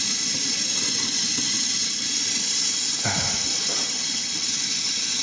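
Gas torch flame hissing steadily while it heats the copper refrigerant pipe joints at a freezer compressor to unsolder them.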